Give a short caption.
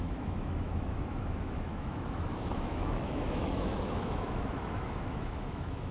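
Street traffic: a steady low rumble.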